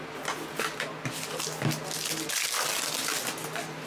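Foil trading card pack wrapper crinkling as it is torn open, a loud crackling burst about two seconds in. A few sharp clicks from handling cards come before it.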